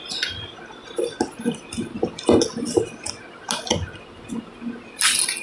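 Small plastic clicks and knocks as a battery and its wires are pushed into a bicycle alarm's plastic battery compartment by hand. Near the end comes a short scraping rasp, the loudest sound, and then a second shorter one.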